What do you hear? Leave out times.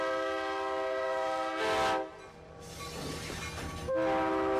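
The horn of former Coaster F40PHM-2C diesel-electric locomotive 2103 blows two long, loud multi-note blasts.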